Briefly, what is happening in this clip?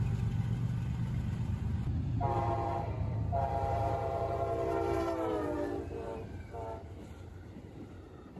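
Diesel freight locomotive horns sounding a multi-note chord in a series of blasts over the rumble of a passing train.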